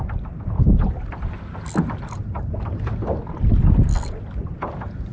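Water slapping and splashing against a small kayak's hull, with wind on the microphone. Two low thumps come about half a second in and about three and a half seconds in.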